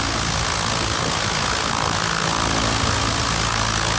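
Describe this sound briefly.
Light aircraft's piston engine running with its propeller turning during a ground run, a steady low hum with propeller wash.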